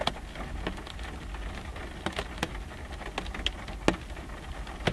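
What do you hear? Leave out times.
Light rain dripping onto a car windshield: single drops tap the glass at irregular moments, some louder than others, with a low steady rumble underneath.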